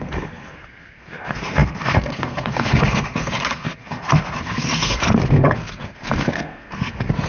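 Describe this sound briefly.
Cardboard boxes being pulled and shifted by hand: irregular scraping, rustling and knocks.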